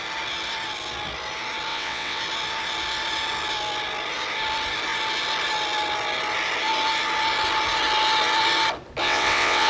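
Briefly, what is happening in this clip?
Small electric motor of a Bass Pro Shops Nitro RC fishing boat running with a steady high whine that grows slowly louder.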